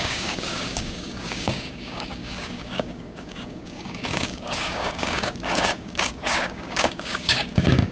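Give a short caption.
Scissors snipping open a padded paper mailer, with faint crinkling and rustling of the paper as it is handled.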